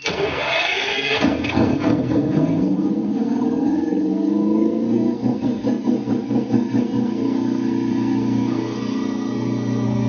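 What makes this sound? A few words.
diesel generator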